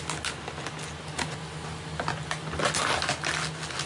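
Brown paper takeaway bag crinkling and rustling as hands rummage in it and lift out its contents, in scattered crackles that bunch up about three seconds in.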